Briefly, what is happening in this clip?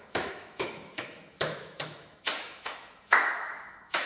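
Body percussion by a group of performers: hand claps and hands slapping a wall, sharp strikes in a steady rhythm, each echoing briefly in the room.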